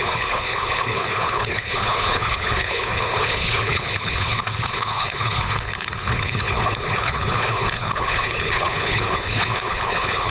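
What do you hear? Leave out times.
Stock race car's engine heard on board at racing speed, running hard and steady through the laps, with road and wind noise.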